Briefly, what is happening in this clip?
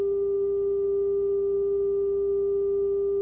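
Television test-pattern tone: a single steady tone with faint overtones over low hum and hiss.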